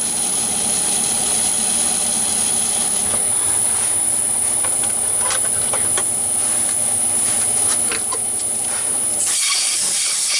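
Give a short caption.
Myford ML7 lathe running under power with a carbide tool taking a turning cut on the spinning bar stock: a steady mechanical whir with hiss.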